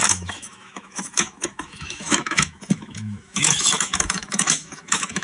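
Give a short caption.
Aluminium chuck box being handled.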